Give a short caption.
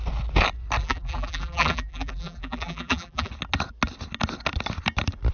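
Handling noise from fingers touching and adjusting a small action camera right at its microphone: irregular scraping, rubbing and sharp clicks.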